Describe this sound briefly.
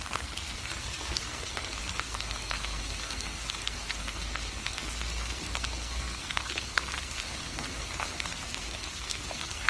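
Steady rain falling, with many individual drops striking close by as short, sharp taps over an even hiss.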